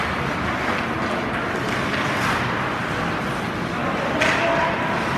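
Ice rink ambience during a youth hockey game: a steady wash of noise with skates scraping the ice, and two louder scrapes at about two and a half and four and a half seconds in.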